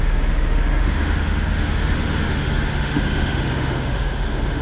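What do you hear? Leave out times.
Heavy diesel engine of earthmoving machinery running under shifting load.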